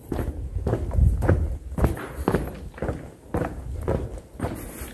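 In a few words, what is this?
footsteps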